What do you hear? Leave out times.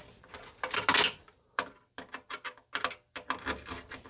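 Hands working wires and small screws at a terminal strip inside a metal electrical box: irregular small clicks, taps and rattles.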